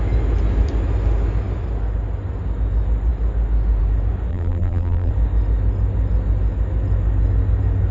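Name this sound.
diesel locomotive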